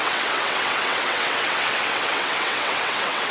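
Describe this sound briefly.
Fountain water jets and cascades splashing.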